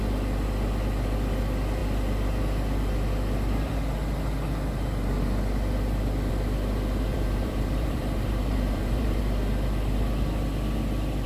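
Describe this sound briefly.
Scania R truck's diesel engine idling steadily, driving the hydraulics of the Palfinger loader crane as its boom unfolds and extends.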